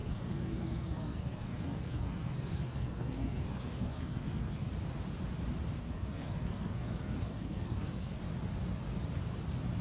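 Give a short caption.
Steady high-pitched drone of insects.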